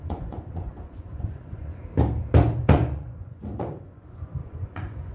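A hammer knocking the nails of small plastic cable clips into a wooden strip: a few light taps, then three loud strikes in quick succession about two seconds in, then a couple more lighter knocks.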